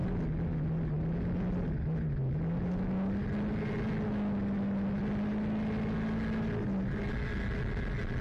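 Banger race car engine heard from inside the stripped cabin while racing, very loud. Its pitch dips near the start and about two and a half seconds in, holds higher for a few seconds, then drops again near the end, as the driver eases off and gets back on the throttle around the oval.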